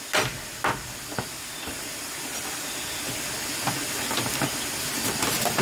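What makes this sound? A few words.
machete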